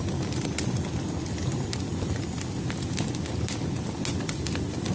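Firewood burning: a steady low rumble of flames with irregular sharp crackling pops, the loudest a little past three and a half seconds in.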